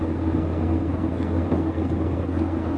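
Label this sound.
bubbling water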